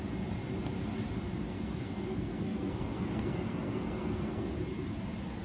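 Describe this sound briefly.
Steady cabin noise inside a parked Boeing 777-300ER: a low, even hum of the air-conditioning and ventilation, with a faint steady high whine running through it.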